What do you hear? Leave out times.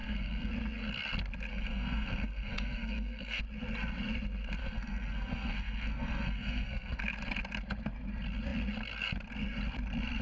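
Yeti full-suspension mountain bike riding fast down a dirt trail: a steady loud rumble of wind and the knobby rear tyre rolling over dirt, heard close to the back wheel, with frequent short rattles and knocks from the bike over rough ground.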